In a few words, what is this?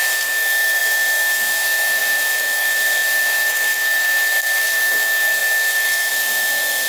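vacuum cleaner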